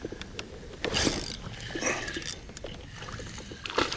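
Spinning reel being cranked as a hooked fish is reeled in, with a run of small clicks from the reel and two brief noisy bursts, about a second in and near the end.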